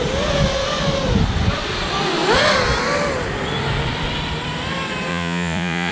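FPV freestyle quadcopter flying overhead, its motors and propellers whining with a pitch that wavers up and down as the throttle changes. A quick surge in pitch comes about two and a half seconds in.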